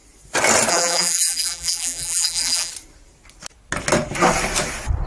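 A bunch of car keys on metal keyrings jangling as they are picked up and handled for about two seconds, followed by a few sharp clicks about four seconds in.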